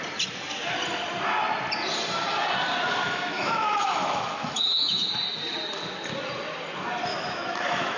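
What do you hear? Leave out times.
Basketball game in a gym: a ball bouncing on the court amid indistinct voices of players and spectators echoing in the hall.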